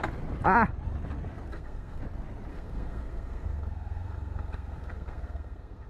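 Motorcycle engine running low and steady while riding a rough dirt trail; the rumble grows a little stronger about four seconds in. A short vocal 'aah' comes just under a second in.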